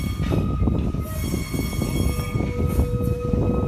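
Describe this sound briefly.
Wooden passenger coaches rolling slowly over curved track, wheels clicking over rail joints while the wheel flanges squeal in steady high tones.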